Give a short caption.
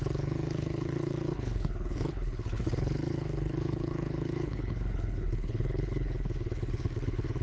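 Dirt bike's single-cylinder engine running at a steady throttle while being ridden.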